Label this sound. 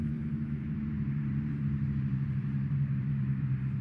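engine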